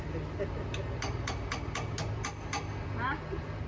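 A run of about eight sharp metallic clicks, about four a second, from a wrench turning a truck's drum-brake slack adjuster while the brakes are being adjusted.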